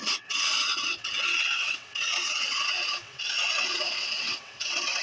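Turning tool cutting a wooden spindle spinning on a wood lathe: a loud scraping hiss in passes of about a second each, broken by four short gaps as the tool comes off the wood.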